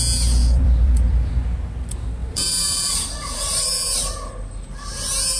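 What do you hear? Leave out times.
Small brushed DC motor run in five short bursts as power leads are touched to its terminals: a high whine that climbs in pitch as it spins up and stops each time contact is broken.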